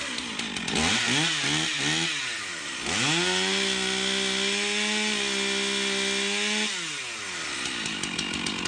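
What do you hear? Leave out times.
Stihl GS 461 Rock Boss concrete chainsaw's 77 cc two-stroke engine running with no load.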